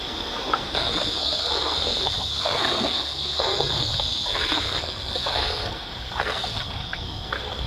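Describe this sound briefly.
Water splashing and sloshing as a person swims and another wades through a shallow river pool, over a steady high-pitched drone.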